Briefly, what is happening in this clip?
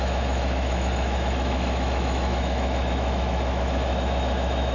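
DM30AC diesel locomotive standing and idling.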